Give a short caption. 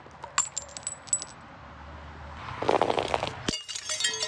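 A glass jar full of orange grains rolling and clunking down concrete steps in a long run of knocks and clinks, broken by several louder crashes. The jar shatters, and its grains spill with a hiss while glass shards clink.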